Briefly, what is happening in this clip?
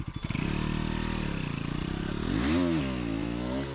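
Bajaj Pulsar RS200's single-cylinder engine ticking over with a fast even beat.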